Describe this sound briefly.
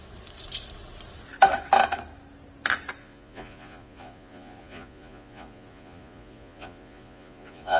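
Bread slices, plantain slices and raisins frying in oil in a nonstick skillet over medium heat. Light clicks as the pieces are handled.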